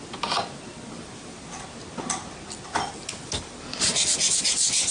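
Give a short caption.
A rubber air-blower bulb squeezed again and again, puffing air across wet alcohol ink on a paper tag to push the ink around.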